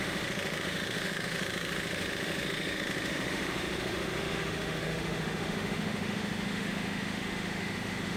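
Bumsted and Chandler high-speed steam engine running wide open at about 700–800 RPM, driving a Johnson & Phillips dynamo: a steady, fast run of even beats.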